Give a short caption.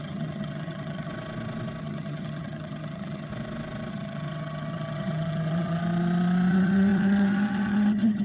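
Radical SR3's motorcycle-derived four-cylinder engine under hard acceleration on track.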